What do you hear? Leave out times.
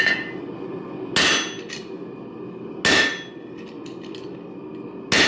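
Hand hammer striking the steel top die of a blacksmith's guillotine tool, forging hot steel held in tongs.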